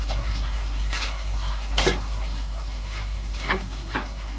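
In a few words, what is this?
utensils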